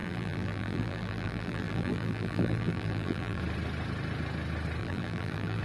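Fishing boat's engine running at a steady, even idle.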